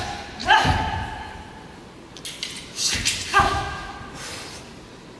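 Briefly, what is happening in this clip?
Heavy thuds of feet stamping and landing on a carpeted wushu floor during a southern broadsword routine, echoing in a large hall.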